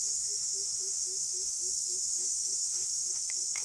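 Steady high-pitched insect chorus. A faint low note repeats about four times a second underneath, and near the end a few light clinks come from a spoon on a glass sugar jar.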